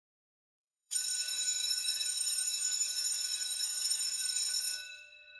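An electric bell, like a school bell, ringing continuously with a loud metallic clatter, starting about a second in and cutting off abruptly near the end, its gong then ringing out and fading.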